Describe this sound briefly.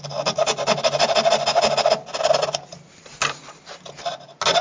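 Fine-toothed dovetail saw cutting dovetail pins in softwood by hand, in repeated runs of rapid short strokes with brief pauses between cuts.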